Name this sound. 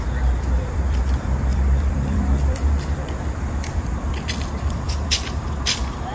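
loader engine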